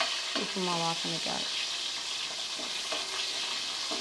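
Food frying and sizzling in oil in a large pot on a gas stove, with the scrape of a metal spatula stirring it. The sizzle is a steady hiss.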